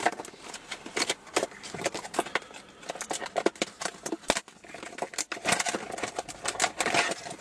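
Irregular clicking, tapping and rustling of small parts being handled: the auxiliary-input interface and its cable being picked up and readied by hand.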